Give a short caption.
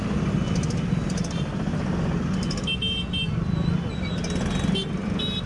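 Dense road traffic at close range: a steady low drone of motorbike and tractor engines running.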